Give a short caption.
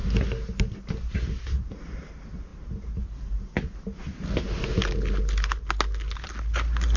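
Rustling and handling noise with a low rumble, as plastic-packaged fishing tackle on pegboard hooks is handled.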